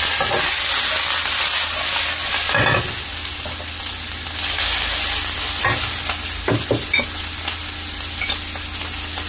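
Sliced bamboo shoots and vegetables stir-frying in hot oil in a frying pan: a steady sizzle that swells louder twice as the pan is worked. A few sharp clicks and knocks, the loudest about two and a half seconds in.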